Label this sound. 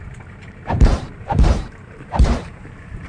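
fish landing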